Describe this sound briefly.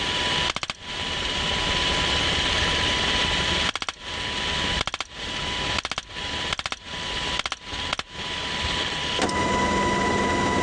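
Steady engine and rotor noise of a military helicopter in flight, heard from its open door, broken by rifle shots.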